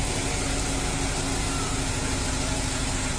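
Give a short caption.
The aerial ladder fire truck's engine running steadily, a constant low rumble with a steady hum.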